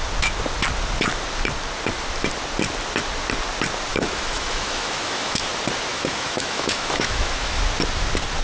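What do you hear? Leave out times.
Hatchet chopping wood on a wooden chopping block.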